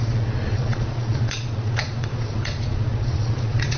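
A handful of small, sharp clicks and taps, about six spread across a few seconds: a small screwdriver and plastic parts being handled while the screws are worked out of a Syma X5C quadcopter's plastic camera mount. A steady low hum sits underneath.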